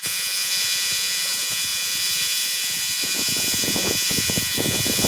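Battery-powered winch motor whining steadily as it reels in paracord under the load of a climber's weight. An irregular low rumble builds up in the second half.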